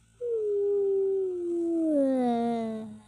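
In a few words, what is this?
howl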